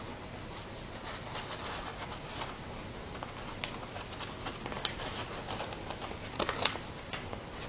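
Folded printer paper rustling and crinkling faintly under the fingers as one end of the strip is slotted into the other, with a few sharper small ticks about halfway and near the end.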